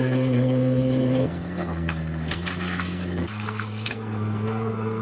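Caterpillar hydraulic excavator's diesel engine running steadily, its pitch jumping abruptly about a second in and again near the middle. From about a second in, branches crack and snap as the excavator pushes through brush.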